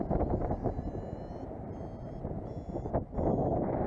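Airflow rushing over the microphone in flight, with a paragliding variometer sounding a run of short high-pitched beeps, about one every 0.7 s starting around a second in. Beeping like this is the vario's climb tone, signalling rising air.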